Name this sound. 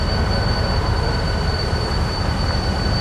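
diesel locomotive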